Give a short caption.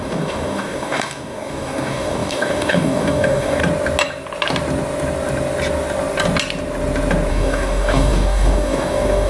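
Letterpress proof press and type forme being worked: a steady machine hum under scattered metallic clicks and knocks.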